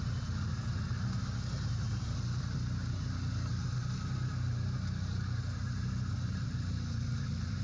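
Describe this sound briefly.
Can-Am ATV engine running at low, fairly steady revs as the quad crawls over mud and rocks, heard from the rider's seat.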